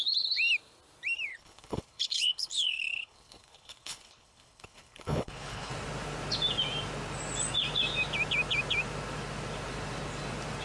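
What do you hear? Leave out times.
Birds chirping and calling in scattered high-pitched bursts with short quiet gaps between.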